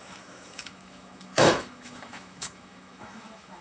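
A single sharp knock about one and a half seconds in, a hard object set down on a kitchen counter, among a few faint clicks and handling noises over a faint low hum.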